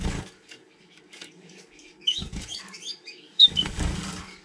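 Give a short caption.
Small aviary finches giving short, high chirps and fluttering their wings between perches, in four brief bursts, over a faint steady hum.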